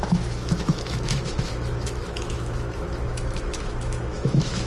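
Grated Parmesan cheese shaken from a plastic shaker container onto a lasagna in a foil pan: a light patter with a few soft taps.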